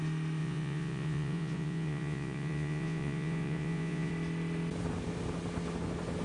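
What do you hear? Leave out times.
Honda 90 hp four-stroke outboard motor opened up under throttle.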